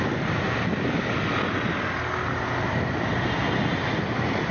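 Auto-rickshaw driving along a road, its small engine and road noise heard loud and steady from inside the open passenger cab.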